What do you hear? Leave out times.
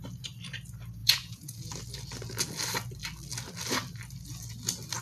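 A person biting and chewing corn on the cob: many short crunches, wet mouth clicks and lip smacks at an irregular pace, over a low steady hum.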